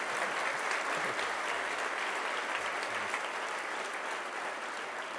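Audience applauding steadily, easing off slightly near the end.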